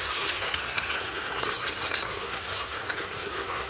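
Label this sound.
bird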